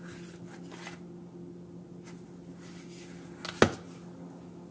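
Small hardcover book handled with faint rustles of its covers and pages, and one short sharp tap just before four seconds in as it is set down flat on a cutting mat. A steady low hum runs underneath.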